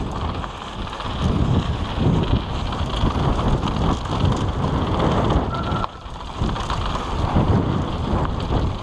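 Wind buffeting an action camera's microphone on a fast downhill mountain bike run, over the rumble of tyres rolling on a packed dirt trail. The level surges and dips as the bike moves through the turns.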